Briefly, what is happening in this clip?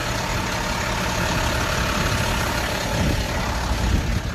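Diesel engine of a rear-loading garbage truck idling steadily.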